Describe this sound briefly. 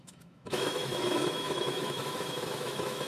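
Cordless drill spinning a deburring bit in a freshly drilled hole in a heavy-duty steel enclosure. The motor whines steadily while the bit scrapes the metal edge.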